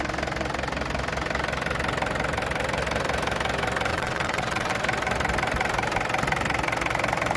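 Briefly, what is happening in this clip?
International A554 tractor engine idling steadily.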